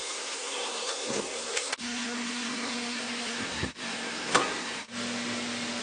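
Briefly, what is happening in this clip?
Wooden boards and steel clamps knocking, clicking and rattling as they are handled during a board glue-up. Behind them runs a steady workshop hum and hiss whose pitch jumps abruptly several times where short clips are spliced together.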